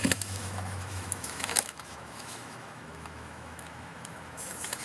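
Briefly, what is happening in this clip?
Clear plastic bag crinkling and rustling as it is pulled out and handled, in bursts.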